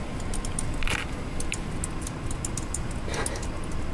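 Laptop keyboard keys clicking under typing fingers: quick, light, irregular clicks.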